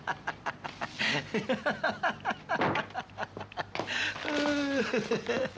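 A man laughing heartily in a quick run of short 'ha-ha' pulses, with voices coming in about two-thirds of the way through.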